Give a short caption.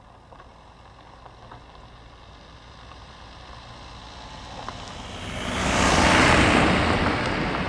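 Fiat Panda driving past close by on a dirt road.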